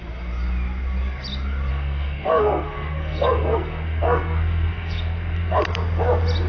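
A string of five short animal calls, starting about two and a half seconds in, with a faint high chirp repeating every couple of seconds behind them. Two sharp clicks come about five and a half seconds in.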